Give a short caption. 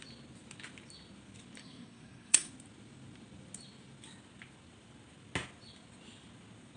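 A few sharp clicks and knocks as a spoon and a mayonnaise pouch are handled over a glass salad bowl at a table.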